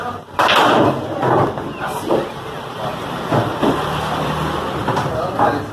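Pool shot: the cue strikes the cue ball with a sharp crack about two-thirds of half a second in, followed by several fainter clacks of balls hitting each other and the cushions.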